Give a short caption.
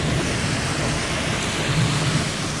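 Heavy rain beating on a car's roof and windows, heard from inside the car.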